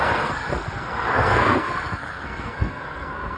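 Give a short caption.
Road and wind noise of a moving car: a constant low rumble.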